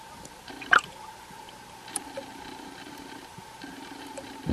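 Muffled underwater sound heard through a sealed camera diving housing: a faint steady tone and low hum with scattered small clicks, and two loud knocks, one about half a second in and a heavier one near the end.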